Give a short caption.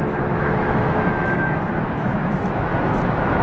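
Boeing 757-200 jet engines at takeoff power through the takeoff roll and lift-off.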